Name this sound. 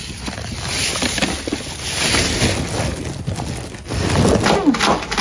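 knife chopping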